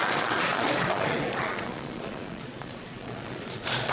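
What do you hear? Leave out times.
Audience applauding.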